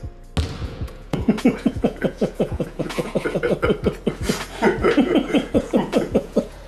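Basketball dribbled rapidly on a hard court floor: a quick, even run of bounces beginning about one and a half seconds in.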